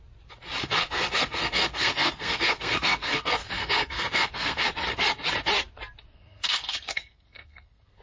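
Hand saw cutting wood in fast, even back-and-forth strokes, about five a second, stopping about five seconds in, then a short burst of a few more strokes.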